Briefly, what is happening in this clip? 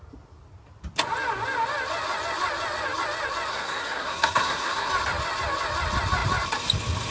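1969 Dodge D200's engine being cranked over on its starter, wavering in pitch, with raw gas poured down the Carter AFB four-barrel carburetor as a prime because the float bowls are not filled.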